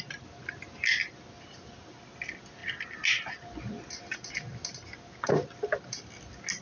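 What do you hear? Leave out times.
Plastic parts of a toy train engine being handled and pulled apart by hand: scattered light clicks and taps, with a few louder knocks as pieces are put down on the table.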